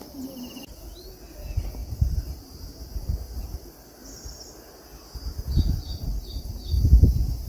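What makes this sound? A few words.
insects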